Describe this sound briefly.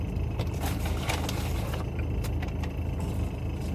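Paper fast-food bag and wrappers crinkling in about four short bursts as fries are taken out. Underneath is a steady low hum inside the car.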